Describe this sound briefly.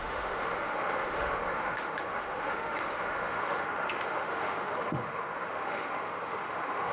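Brass Optimus Svea liquid-fuel stove burning at full flame under a cast-iron pan.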